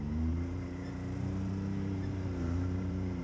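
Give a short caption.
Side-by-side UTV engine running while driving, its pitch rising and falling as the throttle comes on and off.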